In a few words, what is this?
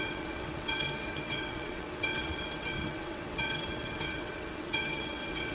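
crossing bell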